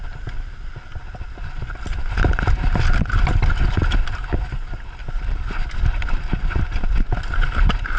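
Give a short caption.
A downhill mountain bike running over a rough dirt-and-rock trail, heard from a chest-mounted GoPro: a steady low rumble of tyres and wind with frequent knocks and rattles from the bike over bumps.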